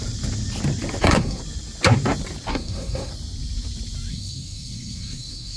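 Volvo FH12 truck's cab door being unlatched and swung open: two sharp clunks under a second apart, followed by quieter handling knocks.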